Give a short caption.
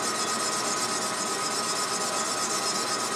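Small metal lathe running steadily with a constant whine, turning an aftermarket Warhawk Stihl MS 660 chainsaw cylinder held in the chuck.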